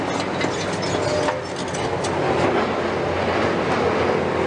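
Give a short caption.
Heavy demolition excavators working: a long-reach machine's attachment crunches through brick and concrete while diesel engines run under hydraulic load. Debris and metal clatter constantly in a dense run of knocks.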